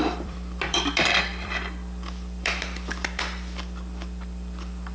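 Metal knife and fork clinking and tapping against a ceramic plate: a handful of sharp clicks in the first three and a half seconds.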